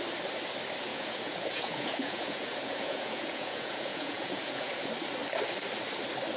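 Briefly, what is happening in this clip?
River water rushing steadily over rocks, with five sharp knocks spread through.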